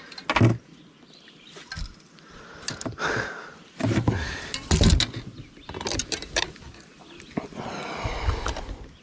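Irregular thumps and knocks on a bass boat's carpeted deck as a freshly landed bass flops about and is handled. The louder clusters come about half a second in and again around the middle.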